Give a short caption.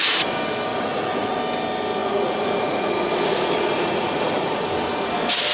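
Short, sharp hisses of compressed air from a pneumatic hand tool worked on a Lancaster's aluminium wing frame, about nine of them in three groups, each starting suddenly and fading away. A steady workshop hum runs underneath.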